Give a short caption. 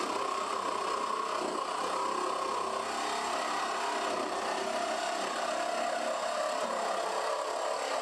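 Electric power tool working wood, running steadily.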